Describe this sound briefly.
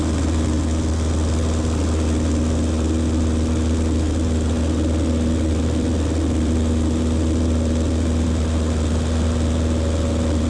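Cessna 140A's piston engine and propeller running steadily in flight: a loud, even drone with a low hum.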